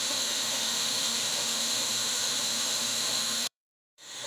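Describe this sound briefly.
Small flour mill grinding wheat, belt-driven by an old 20 HP diesel engine, with a steady loud whirr and grinding.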